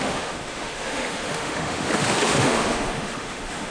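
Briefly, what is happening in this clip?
Surf washing onto a seashore.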